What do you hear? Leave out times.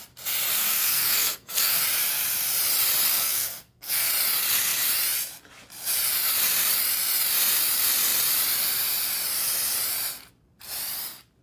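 Aerosol spray can spraying black coating.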